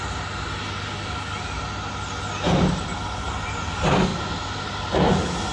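Heritage railway locomotive running steadily, with four short, louder bursts about a second apart from about two and a half seconds in.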